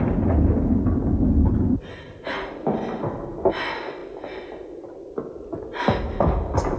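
A person breathing hard in a run of short breaths, over a low rumbling noise that drops away about one and a half seconds in and comes back near the end.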